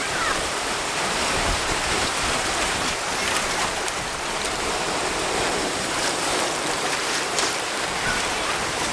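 Ocean surf washing steadily over a rocky reef shoreline, with wind on the microphone.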